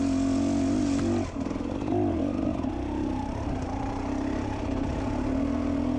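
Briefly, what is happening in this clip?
Enduro dirt bike engine running while the bike is ridden, its note dipping and picking up again several times as the throttle is eased off and opened.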